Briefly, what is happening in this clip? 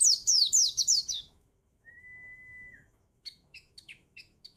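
A caged white-eye (pleci), given by the uploader as a female, singing.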